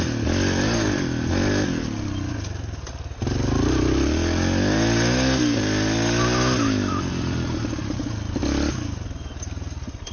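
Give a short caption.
Dirt bike engine being ridden hard, its pitch climbing and dropping again and again as it revs through the gears.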